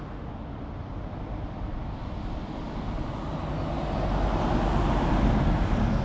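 Heavy tri-axle lorry with a loading crane driving past on a wet road: engine rumble and tyre noise growing louder as it approaches, peaking near the end.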